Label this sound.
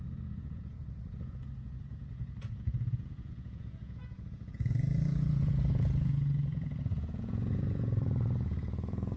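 motorcycle engine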